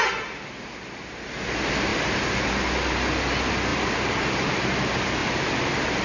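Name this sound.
bus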